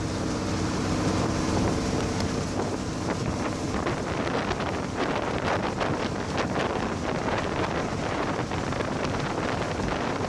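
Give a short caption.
Motorised bangka outrigger boat under way: its engine running steadily with a constant hum, mixed with wind buffeting the microphone and water rushing past the hull.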